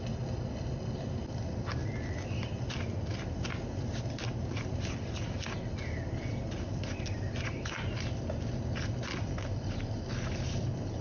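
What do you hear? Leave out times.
Steady sizzling of liver kebab skewers cooking on a hot griddle, with scattered sharp clicks and taps.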